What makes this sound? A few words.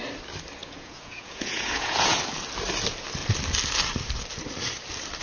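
rustling undergrowth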